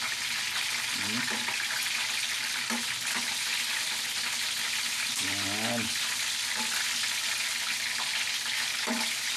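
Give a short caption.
Chicken drumsticks frying in hot oil in a pan, a steady sizzle, with a spatula knocking against the pan a few times in sharp clicks.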